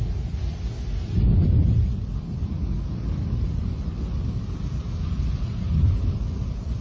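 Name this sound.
wind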